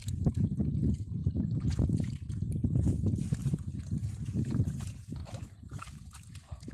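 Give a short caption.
Hands squeezing and mashing banana fruit and peels in water in a metal basin.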